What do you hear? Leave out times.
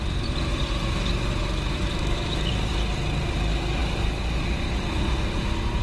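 Go-kart engine running hard, heard close up from the kart itself, a steady loud drone.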